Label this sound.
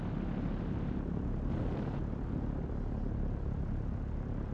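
paramotor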